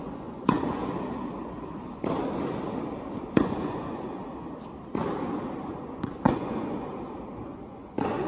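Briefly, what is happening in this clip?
Tennis ball struck back and forth by rackets in a steady baseline rally.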